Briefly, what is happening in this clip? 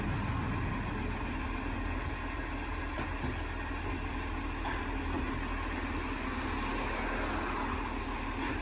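Diesel engine of an Iveco side-loader garbage truck running steadily at idle.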